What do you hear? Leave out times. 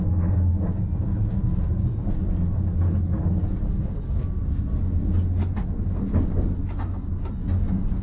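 Hiroshima Electric Railway type 1000 low-floor tram running on street track, heard from inside the car: a steady low rumble with scattered clacks from the wheels on the rails.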